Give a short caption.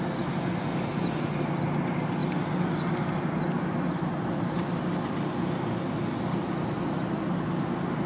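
Steady low droning hum of outdoor background noise.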